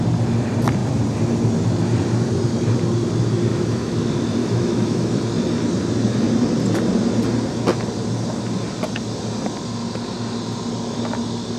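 Central air conditioner's outdoor unit running, a steady machine hum with a low buzz, with a few light clicks over it.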